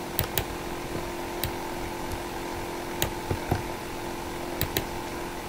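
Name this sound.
computer mouse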